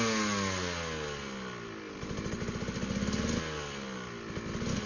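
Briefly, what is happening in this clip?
Two-stroke dirt bike engine idling and being revved over and over, its pitch rising and falling with each throttle blip.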